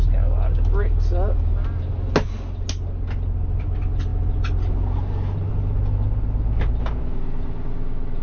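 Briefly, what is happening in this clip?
Kenworth rollback tow truck's diesel engine running as the truck pulls up and stops.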